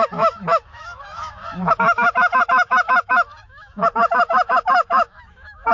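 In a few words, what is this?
goose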